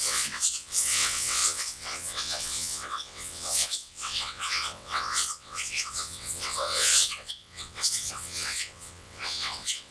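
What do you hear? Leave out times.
Close-miked mukbang eating sounds: a person biting and chewing food in irregular, clicky mouthfuls, with a steady low hum underneath.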